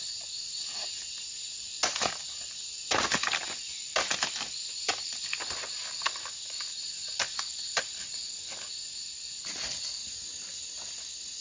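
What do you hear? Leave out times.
A steady, pulsing chorus of insects.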